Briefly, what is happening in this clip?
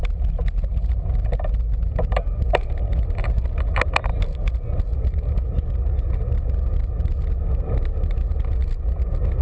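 Wind and road noise on a bicycle-mounted camera while riding a road bike: a steady, heavy low rumble, with a few sharp clicks and rattles from the bike and mount over the road surface.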